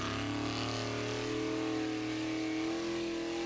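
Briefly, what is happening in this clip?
Formula Offroad unlimited-class buggy's race engine revving hard on a steep dirt hill climb. The revs hold steady briefly.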